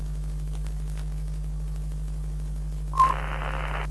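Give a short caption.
A steady low electrical hum, in the manner of an old television set.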